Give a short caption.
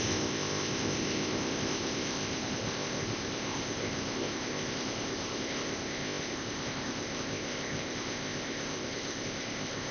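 A wide waterfall pours over a low ledge into a plunge pool, making a loud, steady rushing roar of falling water close to the microphone.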